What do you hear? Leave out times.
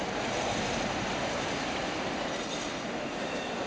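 A slow-moving passenger train of vintage coaches hauled by Class 47 diesel D1755 rolls steadily through the station pointwork, its wheels clacking and rumbling.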